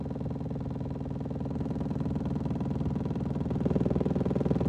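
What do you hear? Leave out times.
Homemade subwoofer playing a 20 Hz test tone, heard as a loud, steady buzz with a fast flutter. It grows louder in steps as the amplifier volume is turned up toward maximum.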